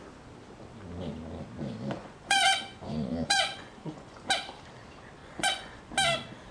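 A squeaky toy elephant squeaking five times in short, sharp squeaks as a border collie bites down on it, with softer mouthing noises before the first squeak.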